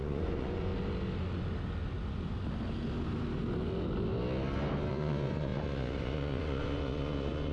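A Yamaha Aerox 155 scooter's single-cylinder engine is running under way through its CVT. Its pitch sags slightly, then climbs about halfway through as the scooter accelerates, and holds steady near the end.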